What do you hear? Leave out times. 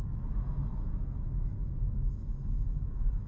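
Inside the cabin of an Audi A5 Sportback 45 TFSI, whose engine is a 2.0-litre turbocharged four-cylinder petrol, while it cruises at a steady speed: an even low rumble of engine, tyres and road.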